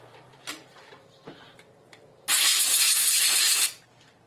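A burst of compressed air hissing for about a second and a half, a typical blast for clearing aluminium chips off a freshly milled part, preceded by a couple of light clicks.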